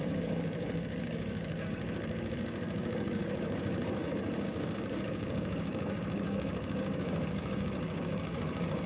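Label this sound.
road roller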